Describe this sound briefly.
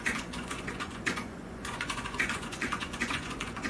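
Continuous typing on a KBP VX80 tenkeyless mechanical keyboard with Cherry MX Brown switches: a dense, uneven stream of keystroke clacks.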